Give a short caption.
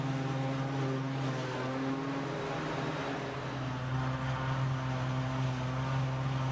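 Claas self-propelled forage harvester picking up and chopping grass, its engine and chopping drum running under load with a steady, even drone, with the tractor and silage trailer driving alongside.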